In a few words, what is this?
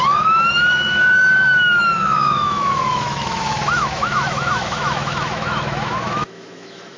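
police siren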